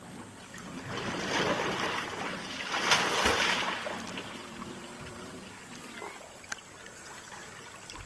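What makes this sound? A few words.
elephant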